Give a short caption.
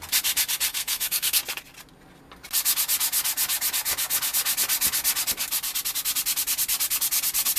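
Sanding on a rusted pressed-steel toy part.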